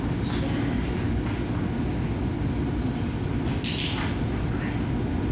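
A steady low rumble, with a few brief rustles or scuffs; the loudest comes about three and a half seconds in.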